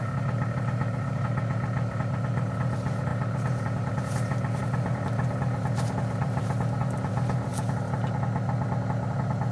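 Small engine idling steadily at an even, unchanging speed, with a few faint clicks over it.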